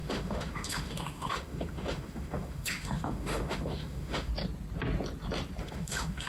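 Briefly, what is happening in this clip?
Close-up chewing of fried plantain and fried egg: wet mouth sounds with many short clicks and smacks as the food is bitten and chewed.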